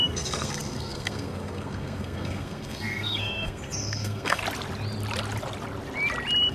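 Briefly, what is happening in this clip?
Birds chirping in short repeated calls over water lapping at the shore, with a few sharp clicks and knocks.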